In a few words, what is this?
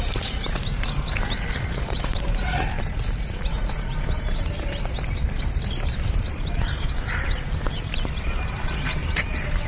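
bird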